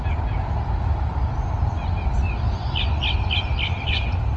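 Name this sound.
songbird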